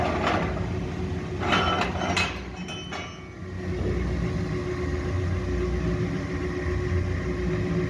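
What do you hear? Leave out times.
Hollymatic 180-A mixer grinder running steadily, a constant hum from its electric drive motor and gearing with a steady tone.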